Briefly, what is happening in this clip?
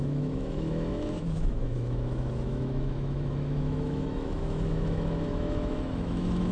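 Škoda Rapid's 1.2 TSI turbocharged four-cylinder petrol engine, heard from inside the cabin under hard driving.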